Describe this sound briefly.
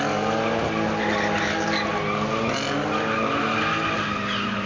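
Nissan S13 drift car's engine held at high revs while sliding sideways, its pitch rising and falling with the throttle, over steady tyre squeal.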